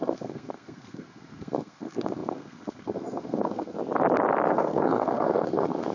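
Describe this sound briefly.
Sheep grazing and moving in grass close by: irregular short tearing and crunching sounds.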